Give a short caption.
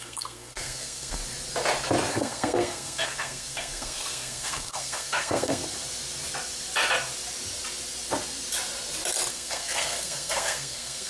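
Kitchen handling clatter: irregular knocks, clinks and short rattles as a metal saucepan and AeroPress coffee-maker parts are handled on a counter.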